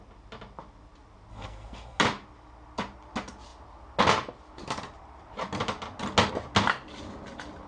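Short knocks and clicks of a Cummins timing cover being handled and shifted on a workbench, scattered at first and coming in a quick run of taps late on.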